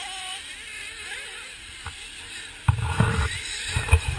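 Wind buffeting the camera microphone. It comes in choppy, loud low gusts that start suddenly about three seconds in.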